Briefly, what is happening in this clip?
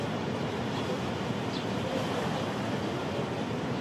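Large waterfall, the Rhine Falls: a steady, dense rush of falling water that never lets up. A few faint high chirps sound now and then over it.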